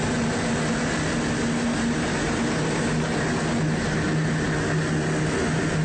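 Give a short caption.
Single-stage plastic recycling and granulation line running: a loud, steady machine drone with a constant low hum and a fainter high tone, unchanging throughout.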